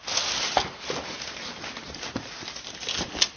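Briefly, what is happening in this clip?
Cardboard boxes and plastic bags being handled and shifted, rustling and crinkling with several short taps and knocks.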